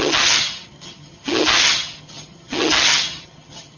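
Long wet hair being whipped back and forth through the air: three evenly spaced swishes a little over a second apart, with a fourth starting right at the end.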